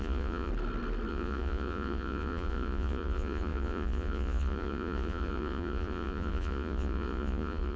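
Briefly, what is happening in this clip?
Steady, loud rushing noise of riding a bicycle, heard from a bike-mounted camera: wind on the microphone and tyres rolling on the pavement, with a constant hum under it.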